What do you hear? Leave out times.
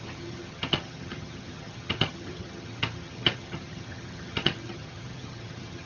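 A faint scattering of light, irregularly spaced clicks and taps from a person moving through squats, over a steady low electrical hum.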